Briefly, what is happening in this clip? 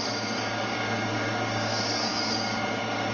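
Wood lathe running with a steady motor hum while a hand-held turning tool cuts a spinning redwood burl pen cap blank, a hissing scrape that breaks off briefly several times.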